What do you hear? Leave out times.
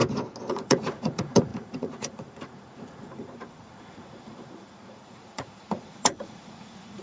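Hands working inside a car door cavity to plug a wiring connector back in.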